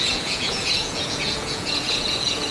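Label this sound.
animal calls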